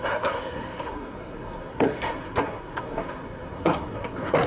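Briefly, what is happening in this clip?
A wrench with a hex bit clicking and clinking against a steel snowblower pulley hub as set screws are worked out: about a dozen short, irregularly spaced metallic clicks.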